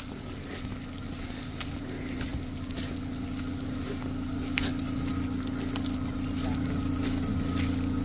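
Pickup truck engine running steadily at low speed as the truck crawls through deep mud, slowly growing louder, with a few small clicks scattered through it.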